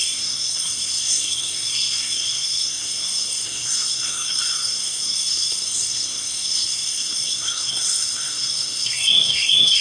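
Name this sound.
crickets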